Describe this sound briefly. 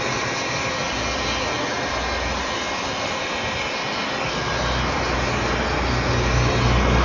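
Electric heat gun blowing steadily as it heats clear headlight film to soften it for shaping.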